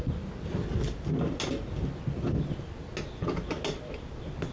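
Light clicks and small handling sounds at a first-aid cabinet, then its door is swung shut with a sharp click about three and a half seconds in.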